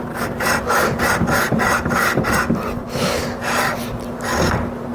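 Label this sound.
sanding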